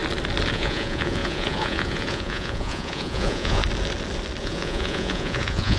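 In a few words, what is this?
bicycle ride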